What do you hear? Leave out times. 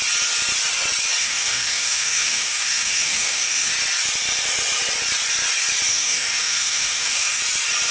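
Wenhsin hand-held hair dryer blowing hot air, a steady, even hiss that holds at one level throughout.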